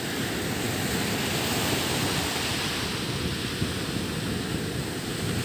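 Surf of a rough sea breaking and washing up a sandy beach, a steady rush that swells a second or two in as a wave comes ashore.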